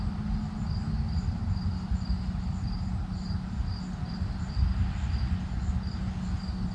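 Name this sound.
insect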